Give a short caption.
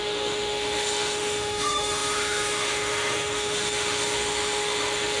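Table saw running steadily while pine 1x4 boards are pushed through on a crosscut sled for 30-degree bevel cuts.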